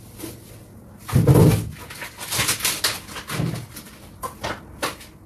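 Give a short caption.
Shopping being unpacked in a kitchen: plastic grocery bags rustling and items set down on the counter and in the fridge.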